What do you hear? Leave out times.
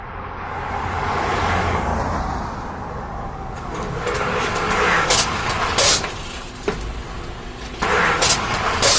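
Road noise from a heavy truck and cars driving on a test track, with scattered sharp clicks and knocks.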